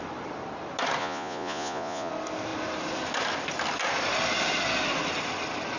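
Three sharp clicks, one about half a second in and two close together around the middle, with light rustling between: small injector sealing washers and their case being handled while washers are picked out by thickness.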